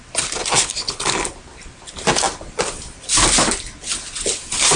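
Paper rustling and crinkling in irregular bursts as a sneaker is unwrapped from its shoe box.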